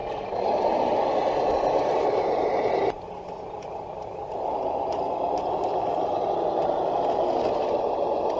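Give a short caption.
Electric motors and geared drivetrains of scale RC crawler trucks (Traxxas and RC4WD Land Rover Defender 110s) running, a steady grinding whine. It drops away abruptly and comes back several times.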